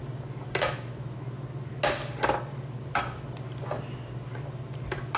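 Butter melting in a hot nonstick skillet, giving a few sharp pops and crackles at irregular intervals over a steady low hum.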